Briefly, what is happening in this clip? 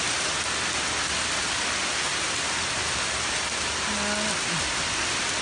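Hard rain falling steadily, an even hiss of rain on the ground.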